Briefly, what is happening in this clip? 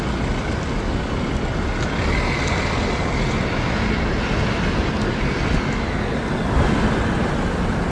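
City street ambience.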